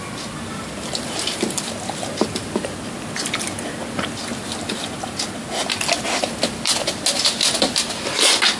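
Dog licking and chewing the last bits of food from a glass dish, with small wet clicks. Near the end comes a quick run of sharp clicks and knocks, the loudest just before the end.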